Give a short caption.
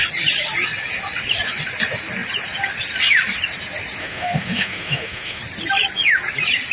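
A steady high-pitched insect drone with a rapid pulsing insect call beneath it, and scattered short chirps of small birds throughout. The elephant itself is not heard.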